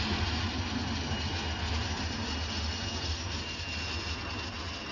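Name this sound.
jet engine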